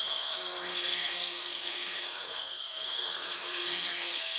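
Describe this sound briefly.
Cordless angle grinder with a diamond blade running with a steady high whine while it grinds along the edge of a cement siding board, rounding the corner over.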